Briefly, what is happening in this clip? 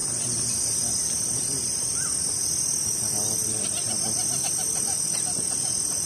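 Steady, high-pitched chorus of insects in marshy grassland, with faint voices in the background.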